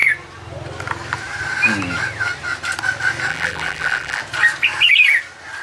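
Caged songbird chirping: a quick burst of short calls right at the start and another about five seconds in. A thin steady high tone runs between them, from about two to four and a half seconds in.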